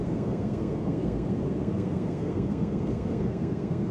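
Steady cabin noise of a Boeing 777-300ER airliner in cruise: an even, unbroken low rumble with a rushing hiss above it.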